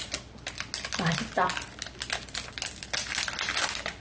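Plastic wrapper of a wafer bar crinkling and crackling as it is opened by hand, in many quick irregular rustles, with a brief voice sound or two about one and a half seconds in.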